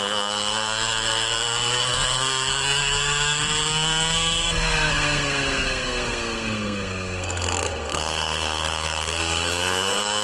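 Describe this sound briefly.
Racing kart's small engine at full throttle, its pitch climbing steadily along the straights and falling sharply several times as the driver lifts and brakes for corners, heard from a camera mounted on the kart. A steady high whine runs over it and drops out when the throttle is lifted.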